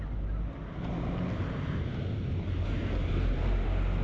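A bus engine running as the bus approaches and passes close by, getting louder toward the end, over a broad rushing noise of traffic and wind.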